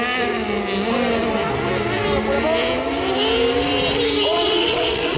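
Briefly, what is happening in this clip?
Several kart cross racing engines running at once, each revving up and down on its own as the karts race on the dirt track.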